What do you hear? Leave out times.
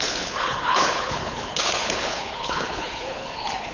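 Inline hockey play: the plastic puck and sticks give frequent sharp clacks and thuds.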